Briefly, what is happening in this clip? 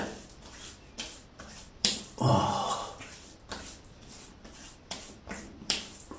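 Hands slapping and patting aftershave onto freshly shaved face and neck: a scatter of short sharp slaps.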